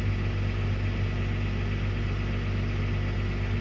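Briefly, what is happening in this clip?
New Holland T7 tractor's diesel engine running steadily at an even rumble while its hydraulics fold the cultivator wings up. A faint steady high tone sits above the engine.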